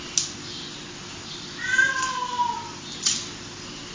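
A short meow-like cry lasting about a second, gliding slightly down, about two seconds in; near the end, a metal spoon clinks sharply against a ceramic bowl.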